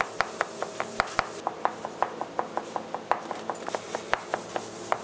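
Knife chopping food on a cutting board in a quick, steady rhythm, about five strokes a second.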